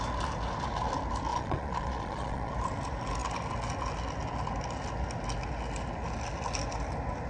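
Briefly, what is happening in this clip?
Steady low rumble and hiss of background noise.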